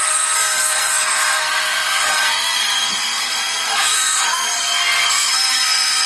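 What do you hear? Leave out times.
Whine of the small electric motors and gearing in a radio-controlled metal toy cable backhoe as it swings and works its cable-hung bucket.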